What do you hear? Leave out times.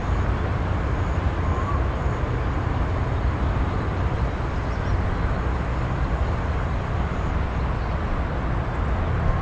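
Steady open-air ambience made mostly of a low rumble, with faint short high chirps repeating in small groups.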